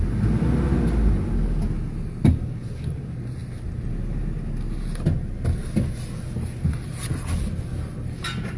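Vehicle running, heard from inside its cab: a steady low engine rumble with a few sharp knocks and creaks from the body.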